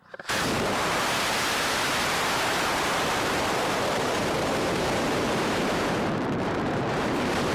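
A model rocket launch heard from an onboard camera. About half a second in the motor ignites with a sudden, very loud rushing noise, the motor burn and the airstream over the rocket body as it climbs, which holds steady and loses some of its hiss near the end as the climb slows.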